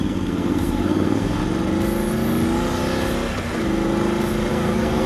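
Motorcycle engine heard through a microphone inside the rider's helmet as the bike pulls away. Its pitch rises, drops with a gear change about three seconds in, then holds steady as it cruises.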